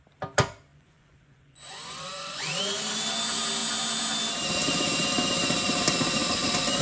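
Cordless drill boring a pilot hole into the steel plate of a tire step. After a short click about half a second in, the motor spins up with a rising whine about one and a half seconds in and runs steadily as the bit cuts. It gets briefly louder just before it stops near the end.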